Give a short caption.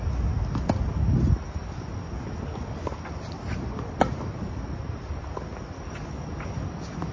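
Scattered sharp knocks of tennis balls being hit and bouncing on a court, at uneven intervals.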